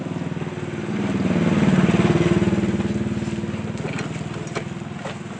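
A motorbike passing by, its engine growing louder to a peak about two seconds in and then fading away, over the steady sizzle of banana fritters deep-frying in a wok of oil. A few light clicks come near the end.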